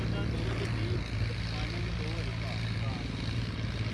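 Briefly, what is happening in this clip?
An engine running with a steady low hum.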